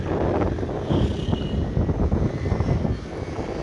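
Street traffic and engine noise heard from a moving vehicle on a busy road: a steady low engine drone under a dense rush of road and wind noise.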